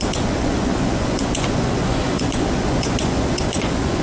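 Computer mouse buttons clicking in quick double ticks, probably press and release, about five times at irregular intervals over faint room hiss.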